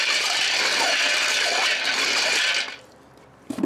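A hand stirring powder-coated cast lead bullets around in a pan of water: loud, steady swishing and sloshing that stops about three seconds in, then a short knock near the end. The bullets are being stirred in the water they were quenched in to help them come apart.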